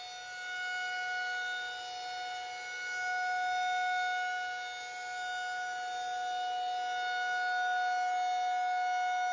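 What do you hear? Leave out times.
Federal Signal 2001-SRN rotating electromechanical warning siren sounding a steady single-tone alert signal for its monthly test.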